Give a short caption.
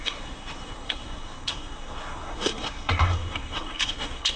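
A person eating: scattered sharp clicks of chewing and of a fork and knife touching a plate, coming at an uneven pace.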